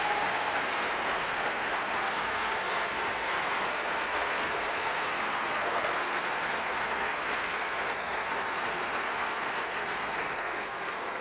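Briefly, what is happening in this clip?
Audience applauding steadily.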